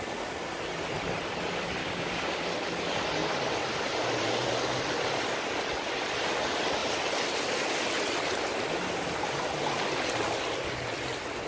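Small sea waves breaking and washing up a sandy shore: a steady rushing, fizzing surf that swells and eases as each wave runs in.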